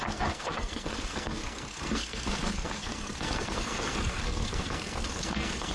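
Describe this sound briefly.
Mountain bike being ridden along a rough dirt trail: a steady low rumble of rolling and air noise, with frequent rattles and knocks from the bike over bumps.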